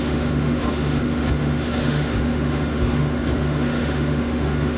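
Paper towel rubbing and pressing over a wet vinyl decal on a guitar headstock, soft scratchy wiping strokes, with a denser stretch of rubbing near the end. A steady low hum runs underneath.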